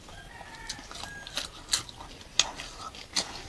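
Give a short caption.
Close-up eating sounds: chewing and small mouth noises as rice and fish curry are eaten by hand, with fingers working the food on the plate. Scattered soft clicks run through it.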